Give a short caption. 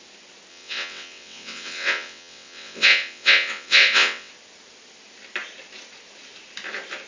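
Small kitchen knife chopping radish on a plastic cutting board: irregular sharp taps of the blade on the board, often in quick pairs or threes.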